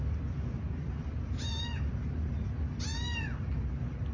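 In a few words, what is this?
kitten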